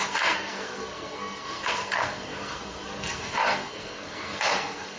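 Kitchen knife chopping tomato on a plastic cutting board: about six irregular, sharp knocks of the blade hitting the board.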